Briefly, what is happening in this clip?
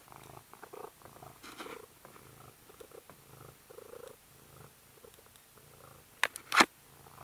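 A domestic cat purring faintly and steadily in an even rhythm.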